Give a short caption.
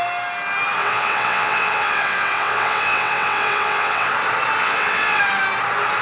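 Porter-Cable router starting up and routing a housing into a rough-sawn timber beam: a high motor whine over the hiss of the bit cutting wood, its pitch sagging and recovering as the cutter loads up.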